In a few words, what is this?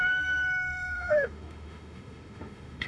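rooster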